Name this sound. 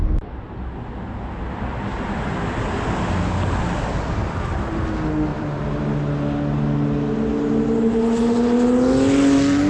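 race car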